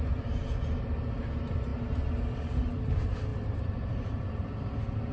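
Steady low rumble of engine and road noise inside a pickup truck's cab while driving along a highway.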